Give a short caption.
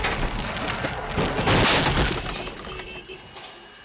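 Car crash heard from inside the crashing car: two loud crashing impacts.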